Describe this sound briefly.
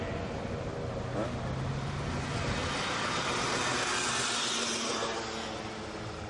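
Small engines of Ape three-wheeler racers revving hard uphill as they pass one after another. Engine pitch rises and falls with each machine, and there are several passes over the stretch.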